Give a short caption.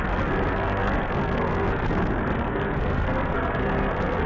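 Motorcycle riding in city traffic, heard from a handlebar-mounted camera: a steady rush of wind and road noise with the engine running underneath.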